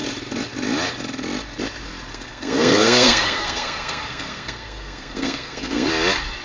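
2014 KTM 250 XC-W two-stroke dirt bike engine being ridden, revving up and down several times with one big rising rev about halfway through. A sharp knock comes near the end.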